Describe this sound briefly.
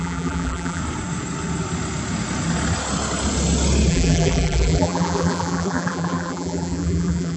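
Airliner passing low overhead.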